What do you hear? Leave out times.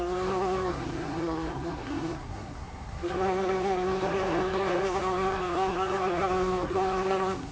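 Flying insects buzzing: a wavering wing buzz that swells and fades several times.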